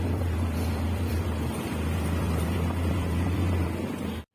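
Steady low rumble of wind on the microphone and engine noise from a moving motorbike, with a city bus running close alongside. Just before the end the sound cuts out abruptly, then returns much quieter.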